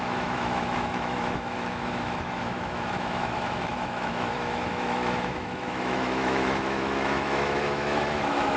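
A car's engine running steadily, with tyre and road noise, heard from inside the moving car. About five and a half seconds in, the engine note shifts and grows a little louder.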